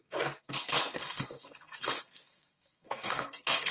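Plastic shrink wrap on a cardboard trading-card hobby box being slit and torn off, crackling in a series of irregular bursts, then the box opened.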